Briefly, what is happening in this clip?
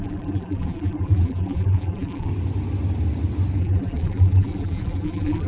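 GE diesel-electric locomotive approaching at the head of a passenger train, its engine rumble growing steadily louder.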